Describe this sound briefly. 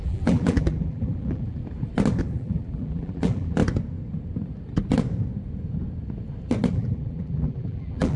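Fireworks display.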